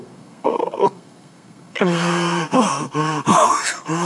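A man's voice: after the word "moon", a long, steady-pitched moan starts about halfway through, then breaks into shorter wavering groaning cries of exaggerated, overwhelmed awe.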